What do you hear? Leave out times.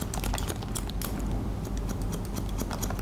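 Barber's hair-cutting scissors snipping through damp hair in quick repeated short cuts, with a faint steady hum underneath.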